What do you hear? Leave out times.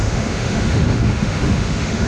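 Indian Railways express train running at speed, heard from onboard: a steady rumble of coach wheels on the rails.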